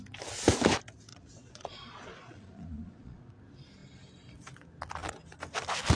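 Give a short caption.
Handling noise on the microphone.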